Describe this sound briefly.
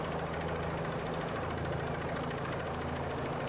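Light two-blade helicopter flying low as it comes in to land, its rotor and engine running steadily.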